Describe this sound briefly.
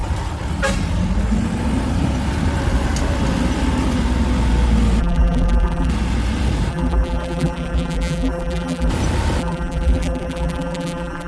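Mitsubishi Canter light truck's diesel engine pulling up a steep grade.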